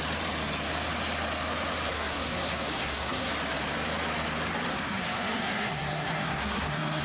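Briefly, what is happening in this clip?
Scania R-series tractor unit's diesel engine running as it hauls a heavy lowboy trailer past at crawling speed.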